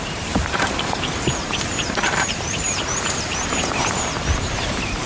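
A bird calling outdoors in a quick series of short, arched high notes, about three a second, over faint background hiss. A few soft knocks come in before and during the calls.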